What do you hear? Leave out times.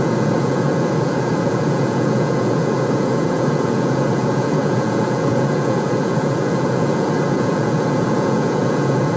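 White-noise track: a loud, even, unchanging rush with most of its weight low in pitch.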